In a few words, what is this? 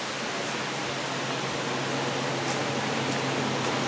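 elevator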